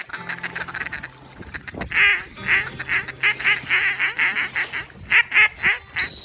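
A duck quacking in a fast run of calls, about three a second. Near the end comes a short, loud, shrill whistle blast on one steady pitch.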